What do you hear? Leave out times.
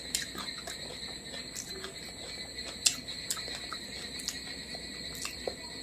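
Close-miked eating by hand: scattered sharp mouth clicks and smacks while chewing rice and fried fish, with fingers working the rice on the plate.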